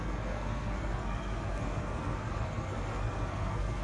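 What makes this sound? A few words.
diesel locomotive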